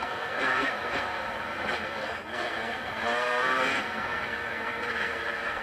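Motocross dirt bike engine under load, heard from the rider's helmet camera, revving up and easing off as the bike accelerates along the track, with steady rushing noise underneath.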